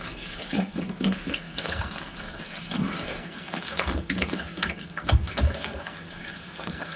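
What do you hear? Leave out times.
Water pouring in a thin stream from a plastic bottle into a plastic measuring jug: a steady trickling splash as the jug fills.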